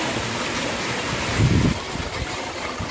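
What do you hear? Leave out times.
Heavy rain falling steadily, a dense hiss of rain on a flooded concrete rooftop.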